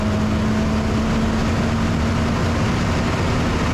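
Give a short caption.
Mazda MX-5 four-cylinder engine heard from inside the cabin during a full-throttle drag run.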